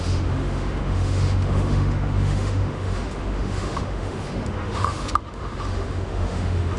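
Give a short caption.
River water and wind buffeting the microphone of a camera worn by a wading angler: a loud, uneven low rumble that swells and dips.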